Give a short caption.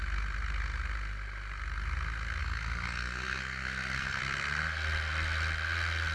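Paramotor engine and propeller running up to takeoff power.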